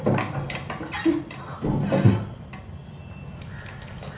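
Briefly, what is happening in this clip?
A wooden wardrobe door and the things inside it being handled: a few short knocks and clinks spread out.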